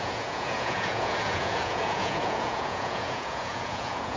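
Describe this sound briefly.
Chennai Rajdhani Express overtaking on the adjacent track.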